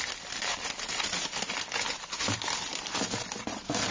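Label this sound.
paper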